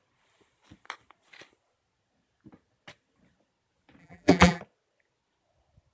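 Handling noise from toys being moved about: a few light knocks and clicks, then a louder thunk with a short clatter about four seconds in.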